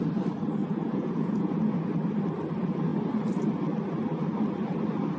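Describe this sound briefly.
Steady road and tyre noise of a car driving at speed through a road tunnel, heard from inside the car.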